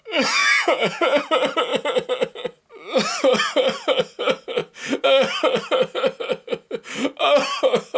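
A man's voice sobbing in rapid, jerky bursts, about six a second, breaking off briefly about two and a half seconds in.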